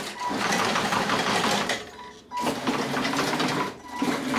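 Drive motors and tracks of a remote-controlled tracked mower chassis running and clattering on a concrete floor in three spurts with short pauses, as it is driven and turned by remote control.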